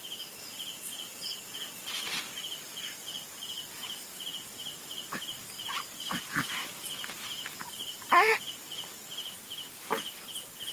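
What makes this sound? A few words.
cricket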